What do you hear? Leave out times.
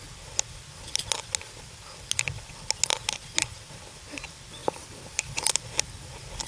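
Irregular sharp clicks and scuffs of a climber scrambling up a rope net laid over a dirt slope, picked up close by a helmet-mounted camera.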